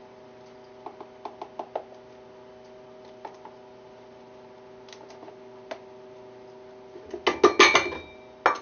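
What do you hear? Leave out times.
Metal measuring cup and cocoa tin clinking lightly against a stainless steel stockpot as cocoa powder is scooped in.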